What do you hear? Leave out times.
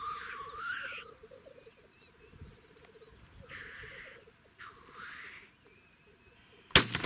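Black grouse cocks on the lek give their low, rolling bubbling trill and hissing chuffs.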